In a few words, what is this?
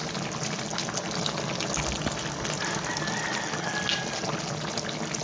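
simmering liquid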